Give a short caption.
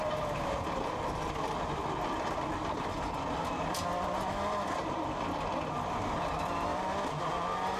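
Subaru rally car's engine heard from inside the cabin, driven hard: its pitch climbs and drops again and again through gear changes, over a steady rumble of road noise.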